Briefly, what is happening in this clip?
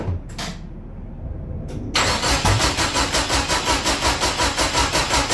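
Cold start of a 1968 Datsun Roadster engine through a straight-pipe exhaust.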